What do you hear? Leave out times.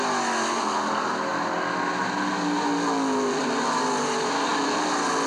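Racing car engines running hard on a dubbed-in soundtrack, their pitch climbing and dropping over and over as they accelerate and shift. A steady hiss runs underneath.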